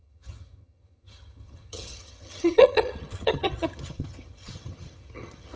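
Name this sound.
dog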